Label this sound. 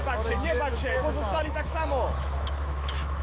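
voices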